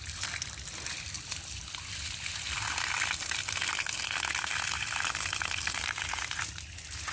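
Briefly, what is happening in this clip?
Water from a hose gushing and splashing over brick-and-mortar masonry and running off its edge.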